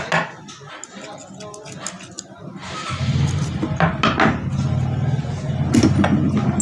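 Small metal sewing-machine shuttle parts clicking and clinking as they are handled and set down on a work surface, with sharp clicks just after the start, about four seconds in and about six seconds in. From about three seconds in, a steady low hum runs underneath.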